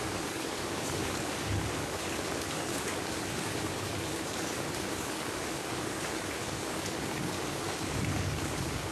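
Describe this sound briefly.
Steady, gentle rain falling on a garden and nearby roofs, heard from under a covered porch.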